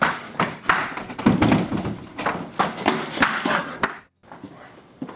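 Thuds, knocks and shoe scuffs of a man tumbling and scrambling on a hard hallway floor, about three or four a second, cutting off suddenly about three and a half seconds in.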